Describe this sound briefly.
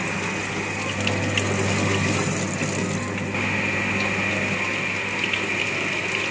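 SOLTEQ FM110 hydraulic bench's pump running steadily, with water rushing through the pipework and the jet spraying in the impact-of-jet apparatus.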